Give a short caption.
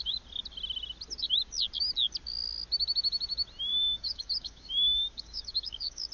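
Small songbirds singing in trees: a near-continuous run of high whistled notes, quick up-and-down chirps and rapid trills of repeated notes.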